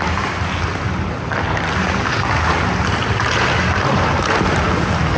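Skates scraping and carving on rink ice, with a steady low hum underneath and a few sharp knocks of sticks, pucks or goalie pads.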